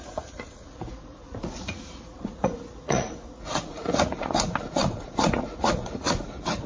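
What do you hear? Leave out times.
Chef's knife chopping carrots into rounds on a cutting board. A few scattered knocks.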